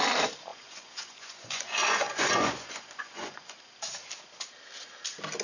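Handling noises at a wooden workbench: scattered rubbing and scraping, with a single knock about two seconds in.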